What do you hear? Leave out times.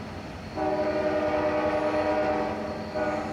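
Diesel locomotive air horn blowing for a grade crossing.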